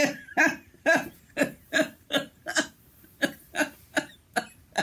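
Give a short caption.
A woman laughing hard.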